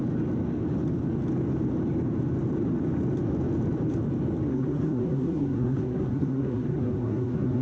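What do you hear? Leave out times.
Steady cabin noise of a Boeing 737-700 climbing out after takeoff: the CFM56 turbofan engines and the rushing airflow make an even, low rumble that does not change.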